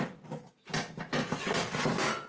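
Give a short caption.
Kitchen work sounds: scattered knocks and handling, two longer stretches of loud dense noise.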